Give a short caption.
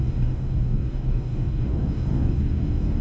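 Mercedes-Benz truck driving, its engine and road noise a steady low rumble.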